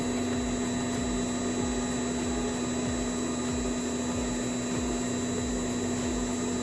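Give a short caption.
The Z-axis stepper motor of a Phrozen Sonic Mini 4K resin printer driving the build platform along its lead screw: a steady, even motor hum with a strong low tone.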